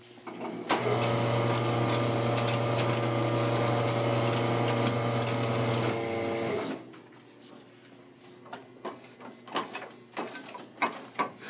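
Multi 1450 offset press running for about six seconds, a steady hum with clatter, as it pulls a new sheet of paper through, then stopping abruptly. After it, scattered light clicks and knocks from the press's parts.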